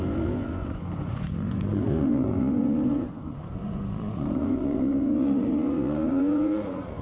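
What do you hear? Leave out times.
Off-road dirt bike engine being ridden hard.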